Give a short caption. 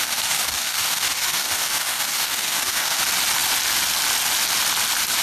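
Large fountain's water jets, a tall central spout and a ring of arcing jets, falling and splashing into the basin: a steady hiss of falling water.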